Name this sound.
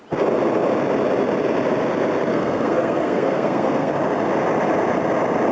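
balloon burner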